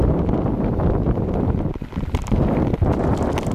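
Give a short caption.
Wind buffeting the microphone while a mountain bike rides over a rough dirt and gravel trail, with a constant noise and frequent short rattles and knocks from the bumpy ground.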